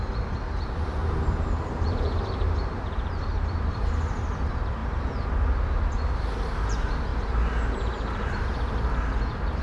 all the mornings of the ... - mar 4 2013 mon
Maribor, Slovenia, 4 March 2013, ~07:00